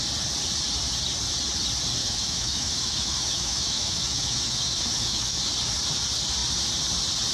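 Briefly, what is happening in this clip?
Dog-day cicada buzzing: a steady, high-pitched drone that does not break.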